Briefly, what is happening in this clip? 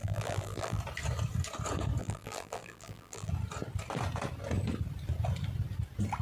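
Irregular hollow knocks and slaps on a small outrigger fishing boat afloat at sea, over a low rumble.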